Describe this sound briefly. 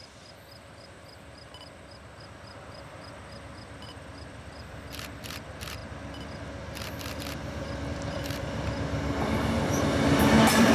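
Amtrak passenger train led by a GE Genesis diesel locomotive approaching, growing steadily louder.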